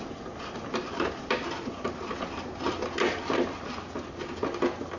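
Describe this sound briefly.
Irregular clicks, taps and knocks of a screwdriver and hard plastic parts being handled as the plastic housing of a Roomba Clean Base is taken apart.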